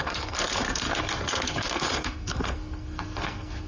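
Wild greens and mushrooms being tossed and mixed by hand in a stainless steel bowl: a quick run of wet clicks and rustles, busiest in the first two and a half seconds and thinning toward the end.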